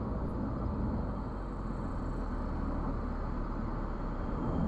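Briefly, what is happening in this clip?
Car driving along a highway: steady engine and tyre road noise, swelling slightly a few times.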